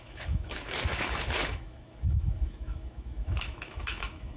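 Makeup brushes clicking and knocking as a hand rummages through them: an irregular scatter of light clicks with a few dull thumps.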